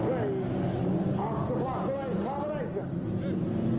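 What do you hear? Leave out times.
A pack of autocross cars racing together on a dirt track, many engines running hard at once in one dense, steady din.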